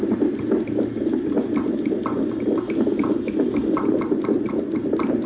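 Bistos BT 350 fetal monitor's speaker playing back the Doppler ultrasound signal while the FHR probe is tapped by hand with no patient: a dense, steady rushing noise with soft pulses about twice a second.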